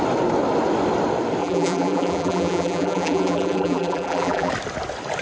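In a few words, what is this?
stream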